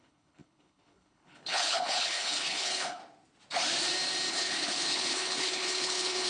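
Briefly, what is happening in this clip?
Cordless drill driving screws through a timber noggin into the ceiling studs.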